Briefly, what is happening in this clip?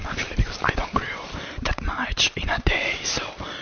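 Close-miked whispering and mouth sounds, mixed with a clear plastic bag of packing material being crinkled against the microphone, with sharp crackles throughout.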